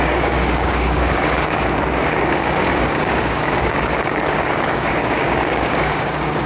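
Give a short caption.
Nikko Psycho Gyro RC stunt car's electric motors and wheels running over brick paving: a continuous rough hiss that rises and falls.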